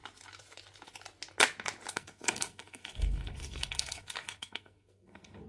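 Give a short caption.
Plastic toy wrapper crinkling as it is cut and torn open with scissors.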